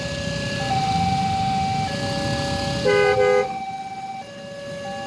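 Railway level-crossing warning alarm sounding its alternating two-tone signal, each tone held about a second, over idling motorcycle and car engines. About three seconds in a horn gives a quick double toot, the loudest sound.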